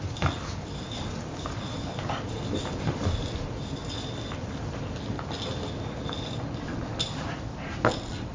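Labrador retriever puppies playing on a concrete floor: a scatter of light clicks, taps and scuffs from their claws and toys, with a few sharper knocks.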